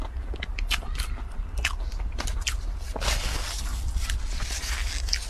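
Close-miked eating sounds: sharp wet mouth clicks and smacks of biting and chewing over a steady low hum. From about three seconds in comes a dense crackling rustle lasting a couple of seconds, as she bites at what she holds to her mouth with both hands.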